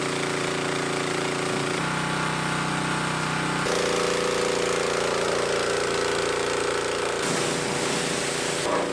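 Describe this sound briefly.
Gasoline-engine pressure washer running steadily under the hiss of its spray wand, its engine pitch stepping up or down several times.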